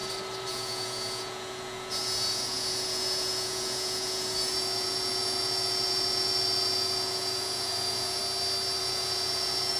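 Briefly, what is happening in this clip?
DeWalt compact router running on a LowRider CNC as the gantry carries it through a cut: a steady high-pitched whine.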